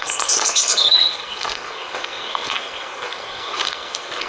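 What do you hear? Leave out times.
Several songbirds singing in woodland.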